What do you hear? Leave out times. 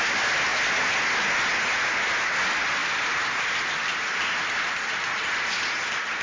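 Audience applauding steadily in a large hall.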